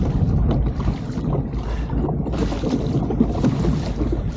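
Wind buffeting the microphone in strong gusts on open sea, with water washing against a kayak.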